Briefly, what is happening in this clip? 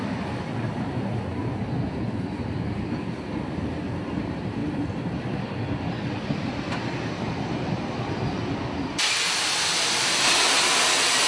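Heritage railway carriages rolling slowly past with a steady low rumble.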